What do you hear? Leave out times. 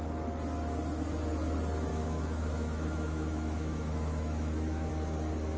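Finger-less corrugation machine running at speed: a loud, steady mechanical drone with a strong low hum and several steady tones over it.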